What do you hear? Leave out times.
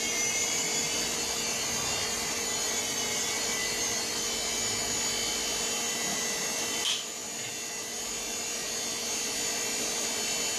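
VAX 4000-100A minicomputer's cooling fans and drives spinning up just after power-on.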